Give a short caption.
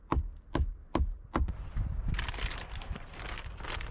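Hammer tapping small nails into the wooden frame of a cabin window in several quick runs of strikes, with crinkling of the foil sheeting being fixed over the opening between the runs.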